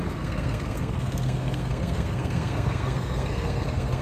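A motor vehicle's engine running steadily as a low hum over street noise, its pitch dropping a little near the end.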